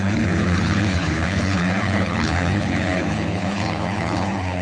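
450cc-class motocross bikes racing past, their engines revving hard with the pitch rising and falling as the throttle is worked. The sound swells about when it starts and stays loud throughout.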